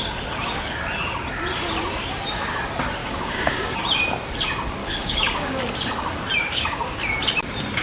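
Small birds chirping and calling, many short high chirps overlapping, busiest in the second half.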